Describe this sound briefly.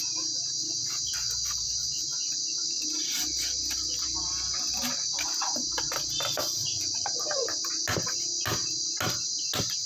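Machete chopping into a bamboo stick set on a wooden block.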